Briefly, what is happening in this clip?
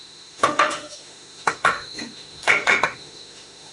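Light metallic clinks and taps as small steel parts and a screwdriver are handled against a bare air-cooled VW engine case half during assembly.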